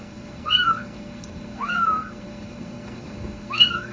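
Young kittens mewing: three short, high-pitched mews, each rising in pitch, a second or more apart.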